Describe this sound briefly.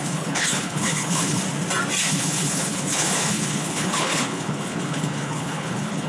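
Two eggs sizzling steadily as they fry on a hot flat-top griddle, over a steady low hum.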